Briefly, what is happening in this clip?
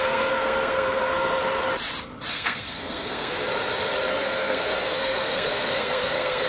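TIG welding arc on stainless-steel tubing: a steady hissing buzz with a humming tone.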